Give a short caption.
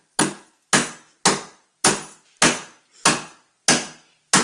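Crowbar repeatedly striking a locked door's knob.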